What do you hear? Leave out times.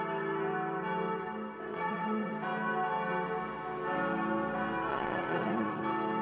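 Full peal of four swinging bronze church bells cast by Perner of Passau in 1972, tuned cis1, e1, fis1 and a1. The bells come in one at a time.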